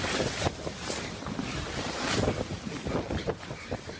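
Strong wind rushing and buffeting the microphone in loud, uneven gusts, easing a little near the end.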